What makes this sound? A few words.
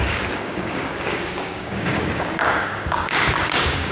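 table tennis ball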